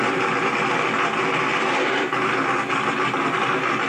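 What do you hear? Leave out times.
Drag race car's engine running loudly at the starting line, a dense, steady engine noise.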